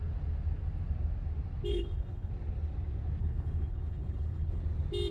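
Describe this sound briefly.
Car horns honking in short toots over the steady low rumble of slow-moving traffic.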